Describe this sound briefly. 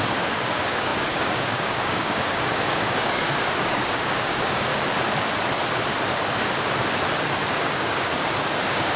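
Waterfall cascading down mossy rock tiers: a steady, unbroken rush of falling water.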